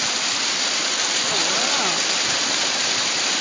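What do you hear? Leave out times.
Steady, loud rush of a waterfall splashing down a rock face.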